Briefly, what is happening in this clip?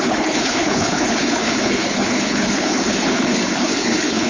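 Toro 60V cordless power shovel running steadily, its brushless electric motor spinning the rotor as it is pushed through heavy, slushy snow and throws it aside.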